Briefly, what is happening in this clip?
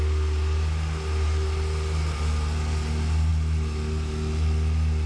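Ferrari F355's 3.5-litre V8 idling steadily.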